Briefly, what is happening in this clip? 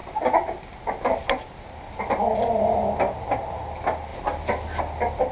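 Domestic birds in a coop calling in low, pulsing bouts that come and go, with scattered sharp clicks.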